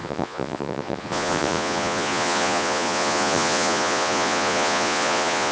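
Wind buffeting the microphone over sea water rushing along a surfaced submarine's hull. About a second in, it changes to a steadier, brighter rush of wind and water.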